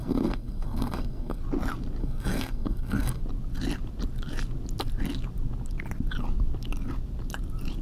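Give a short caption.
Close-miked crunchy eating sounds for ASMR: bites and chewing, a dense run of crisp crackles and clicks.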